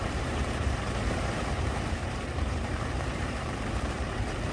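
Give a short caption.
Steady rain falling on a wet stone and plant leaves: an even hiss of drops, with a low rumble underneath.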